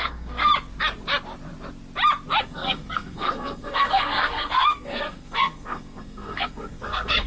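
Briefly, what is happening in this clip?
Basset hound puppies barking and yapping in play.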